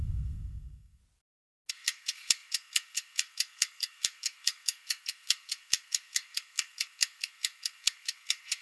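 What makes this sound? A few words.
clock ticking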